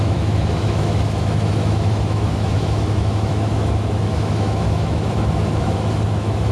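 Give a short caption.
Single-engine light aircraft's piston engine and propeller heard inside the cabin on final approach: a loud, steady drone with a strong low hum.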